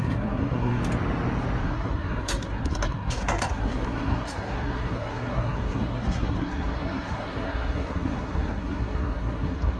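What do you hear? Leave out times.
GE ET44C4 locomotive's V12 diesel idling with a steady low hum. A few sharp clicks and knocks come through it.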